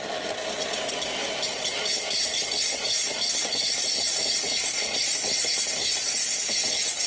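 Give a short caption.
Rancilio Silvia espresso machine's steam wand open into a jug, hissing and spitting as the wand is purged with the boiler at steam pressure.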